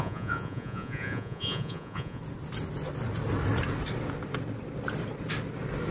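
Close-up chewing and lip-smacking of a person eating chicken biryani by hand, with scattered small wet clicks, over a steady low background hum.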